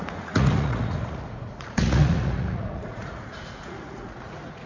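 Two loud knocks about a second and a half apart, each echoing and dying away over about a second in a large hall, over faint background chatter.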